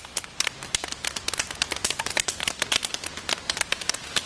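Rapid, irregular slaps of hands and forearms striking and blocking as several pairs practise Wing Chun partner drills: many sharp smacks a second, overlapping.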